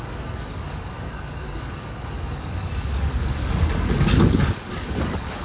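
Shanghai Metro type 07A02 electric train running, heard from the front of the car: a steady low rumble that grows louder, with a louder stretch of rattling and knocking about three and a half seconds in.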